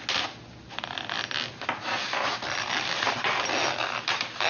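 Earphone packaging being handled and opened: irregular rubbing and scraping of the box and its plastic insert, with a couple of sharp clicks, the loudest about a third of a second in.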